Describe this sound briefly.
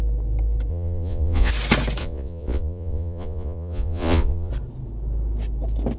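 Fast-food paper bag crinkling and food containers being handled and set down, in scattered short rustles and knocks over a steady low hum.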